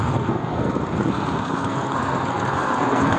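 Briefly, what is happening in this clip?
Steady noise of wind on the microphone and bicycle tyres rumbling over brick paving while riding.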